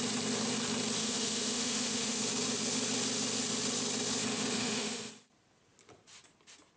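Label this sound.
belt grinder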